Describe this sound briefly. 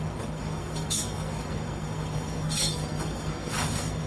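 Scattered metallic clinks and knocks of a wrench, bolts and hardware against a sheet-steel tool cart as it is bolted together, a few sharper knocks standing out, over a steady low hum.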